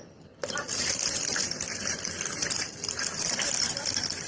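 Water pouring from a plastic watering can onto water spinach cuttings standing in a bucket of water, splashing with a steady hiss that starts about half a second in.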